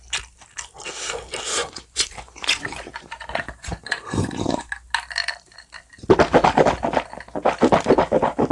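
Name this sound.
chewing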